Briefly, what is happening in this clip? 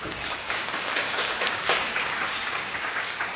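A concert-hall audience applauding.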